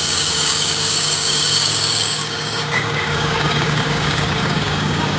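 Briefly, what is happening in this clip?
Metal lathe turning a Fiat tractor's cast-iron brake drum while the cutting tool resurfaces it: a steady high machining whine over the lathe's hum.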